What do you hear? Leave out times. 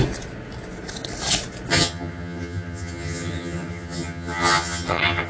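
Pokémon trading cards being handled: a few faint, sharp clicks and card-on-card slides as a freshly opened pack's stack is picked up and sorted.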